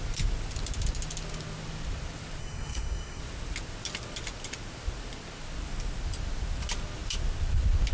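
Metal clicks from a Ruger Old Army percussion revolver's action as the hammer and cylinder are worked by hand, with a quick run of clicks about half a second in and scattered single clicks after. The cylinder is tied up: a ball has crept forward out of its chamber and is blocking the cylinder's rotation.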